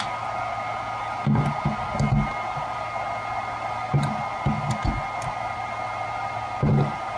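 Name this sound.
battery charger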